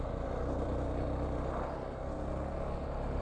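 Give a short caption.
Yezdi Scrambler's single-cylinder engine running steadily at road speed, with wind rushing over the helmet microphone.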